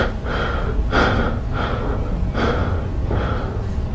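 A person panting: quick, short breaths, about two a second, faint.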